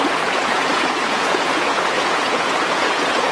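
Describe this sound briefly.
A fast stream rushing over rocks, giving a steady, dense splashing.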